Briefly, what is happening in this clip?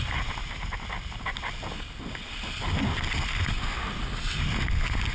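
Airflow buffeting an action camera's microphone in flight under a paraglider, a rough rushing that surges and eases as the wing swings through steep manoeuvres.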